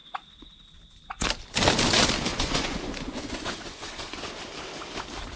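A small sharp snap, then about a second and a half in a sudden loud burst of wing-beats and branch crashing that fades over several seconds: wild turkeys flushing from their roost tree after a slingshot shot that missed.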